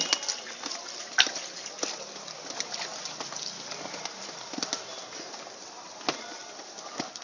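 Large thin sheet of chapati dough stretched and flapped between the hands, with a few sharp slaps, over a steady outdoor hiss.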